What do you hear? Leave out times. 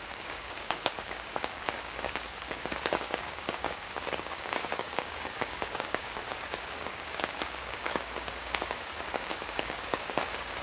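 Steady rain falling on a tarp overhead, a constant hiss dense with many sharp individual drop hits.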